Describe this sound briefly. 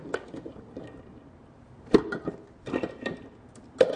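Scattered metallic clanks and knocks as a round air cleaner assembly.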